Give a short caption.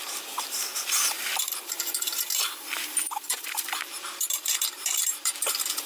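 Ratcheting wrench clicking in quick runs as bolts are turned out of a steel exhaust header flange, with light clinks of metal on metal.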